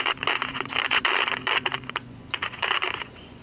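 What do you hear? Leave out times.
Zenith Royal 500D transistor radio's small speaker giving bursts of static hiss that start and stop as a knob is turned. The radio is coming to life on fresh 6-volt batteries.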